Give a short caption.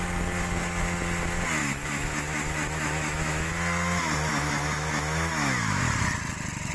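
Honda GX22 four-stroke brush-cutter engine revved by hand at the carburettor throttle.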